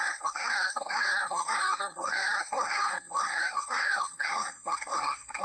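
White-breasted waterhen's harsh 'ruak' call repeated in a steady rhythm, about two calls a second.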